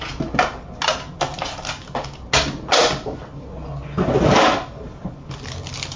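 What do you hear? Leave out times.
Handling noise from opening an Upper Deck Premier hockey box: irregular clicks and knocks from the box and its metal tin being handled and opened.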